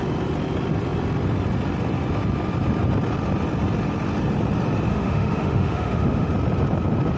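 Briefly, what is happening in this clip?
Motor vehicle engine running steadily, heard from on board while driving, with wind noise on the microphone.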